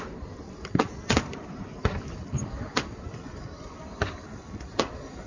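Aerial firework shells bursting: a string of sharp bangs at irregular intervals, several a second or so apart.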